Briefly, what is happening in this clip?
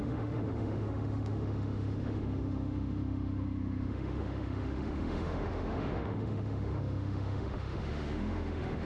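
CFMoto 600 ATV's single-cylinder engine running under throttle, its pitch rising and falling as the rider works the throttle.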